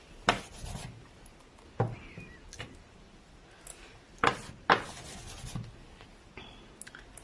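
Round bamboo ring stamped down onto paper on a tabletop to print: four sharp taps spread a second or more apart, with fainter ticks and light scuffing of paper between.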